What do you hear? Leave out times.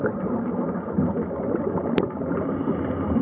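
Muffled underwater noise picked up by a camera in its housing: a steady crackling, gurgling wash of water sound.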